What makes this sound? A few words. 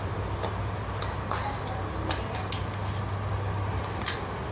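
slime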